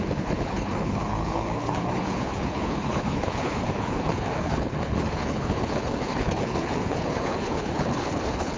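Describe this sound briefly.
Car engine and road noise heard from inside a moving car's cabin: a steady, fairly loud rush with a faint engine hum underneath.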